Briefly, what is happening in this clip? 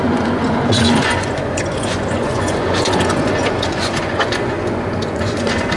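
Steady road and engine noise inside a moving car's cabin, with a few short clicks.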